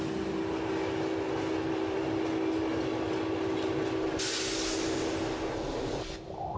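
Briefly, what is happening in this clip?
Subway train running with a steady rumble and hum.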